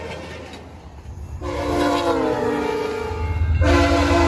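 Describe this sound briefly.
VIA Rail F40PH-2 diesel locomotives sounding their chord air horns in a series of long and short blasts, several of them falling in pitch as the locomotive passes by. The rumble of the engine and the wheels on the rails runs under the horn.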